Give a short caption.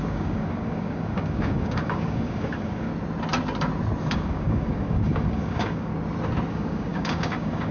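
JCB 3DX Super backhoe loader's diesel engine running steadily under working load as the backhoe digs and swings, with knocks and clatters from the bucket.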